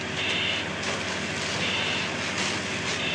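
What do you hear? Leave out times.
Fire hose spraying water onto a burning van.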